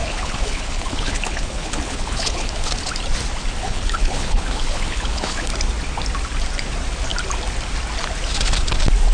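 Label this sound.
stream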